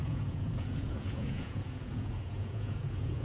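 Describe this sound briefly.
Personal watercraft engines running at speed across choppy water, a steady low drone with wind buffeting the microphone and water rushing.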